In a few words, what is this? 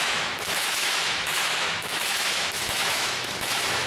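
whip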